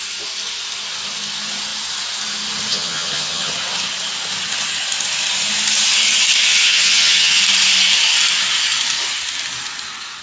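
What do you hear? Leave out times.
N scale Atlas NJT ALP-45DP and multilevel coaches running on sectional track on a hard floor: a hissing rattle of wheels on rail with a low motor hum, swelling as the train passes close and fading again.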